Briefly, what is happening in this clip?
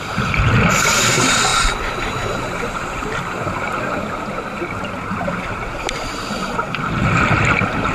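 Scuba diver breathing through a regulator underwater.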